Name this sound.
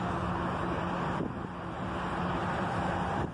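car engine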